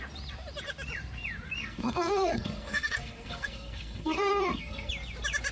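A goat bleating twice, each a wavering call of about half a second, with faint high chirps and two bursts of short, sharp, loud chirps between and after the bleats.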